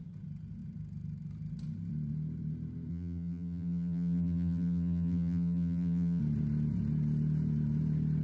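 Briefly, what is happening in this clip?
Yamaha snowmobile engine idling steadily, sitting loaded in a pickup bed.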